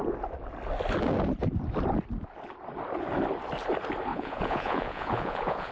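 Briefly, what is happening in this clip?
River water splashing and gurgling close to the microphone, with wind buffeting it.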